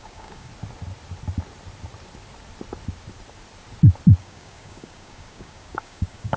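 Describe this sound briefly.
Muffled underwater sound through a camera's waterproof housing.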